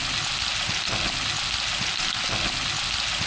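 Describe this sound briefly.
Flour-dredged pike pieces sizzling in hot vegetable oil in a frying pan, a steady frying hiss with a few sharp clicks.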